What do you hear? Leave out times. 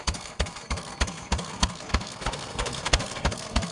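1943 H.V. McKay Sundial 4 hp single-cylinder stationary engine running, its flywheels spinning.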